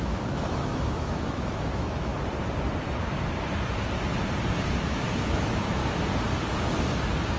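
Storm surf breaking heavily onto a pebble beach: a steady wash of crashing waves with a deep rumble, and wind buffeting the microphone.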